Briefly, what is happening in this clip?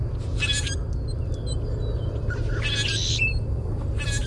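Common grackle calling.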